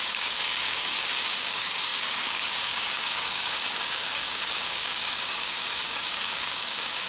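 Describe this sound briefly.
Chopped coriander leaves sizzling in hot oil with fried green chillies.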